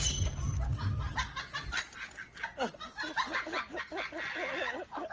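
A person laughing in quick repeated bursts, after a low rumbling noise through the first two seconds.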